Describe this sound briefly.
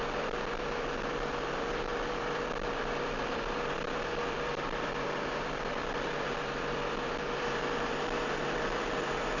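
Engine and road noise inside a truck cab cruising at highway speed: a steady drone with a constant hum.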